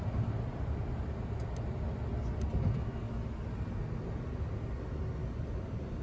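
In-cabin sound of a Suzuki Wagon R's 660cc three-cylinder engine and car at about 100 km/h. The steady engine note fades out right at the start, leaving a low rumble of road and wind noise that slowly eases.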